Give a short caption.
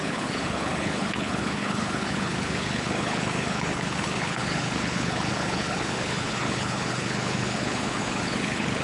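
An engine running.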